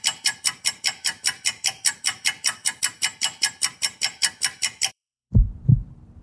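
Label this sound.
ticking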